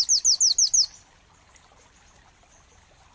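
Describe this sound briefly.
Kolibri wulung sunbird singing.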